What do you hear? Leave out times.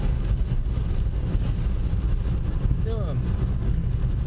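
Car driving on a wet road, heard from inside the cabin: a steady low engine and road rumble with tyre noise.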